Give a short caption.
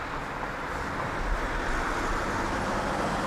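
A motor vehicle passing close by.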